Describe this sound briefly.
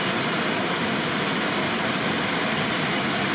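Steady rush of turbulent river water churning white below a dam.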